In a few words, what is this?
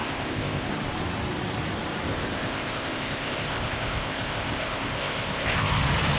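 rain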